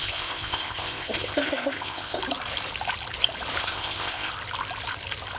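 Water trickling and splattering steadily as it spills in thin streams over the rims of a small plastic tiered fountain into the tray below.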